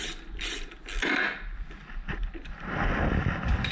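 A socket ratchet clicking in a few quick strokes as a bolt is run in, then metal hand tools clanking and clinking as they are put down and picked up, with a loud clank about a second in.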